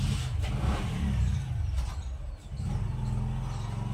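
A low engine rumble that starts suddenly, runs steadily and dips briefly near the three-second mark.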